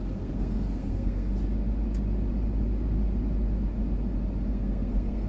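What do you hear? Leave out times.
A car driving.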